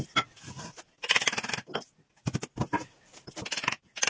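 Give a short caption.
Hand woodworking at a bench.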